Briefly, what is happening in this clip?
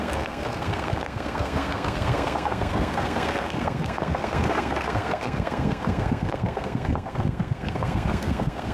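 Wind buffeting the microphone over the rumble of a car's tyres on a rough dirt road, with many small crackles throughout.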